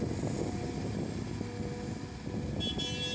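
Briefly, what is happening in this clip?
CAT 345B hydraulic excavator working under load, its diesel engine and hydraulics running steadily as it digs rock and lifts a full bucket.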